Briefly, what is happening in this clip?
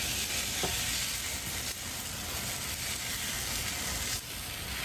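Skewered squid and sausage sizzling steadily on a hot flat-top griddle, a dense, loud hiss, with a few light clicks as the skewers are handled.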